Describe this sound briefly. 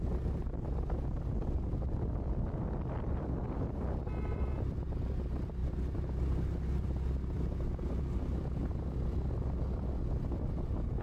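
Steady low rumble of a vehicle driving, with wind buffeting the phone's microphone.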